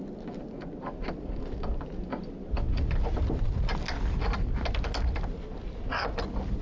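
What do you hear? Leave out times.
Handling noise of a fabric storage bag being hung on a vehicle's roof rack: cloth rustling and a series of small metal clicks from its hook and clips.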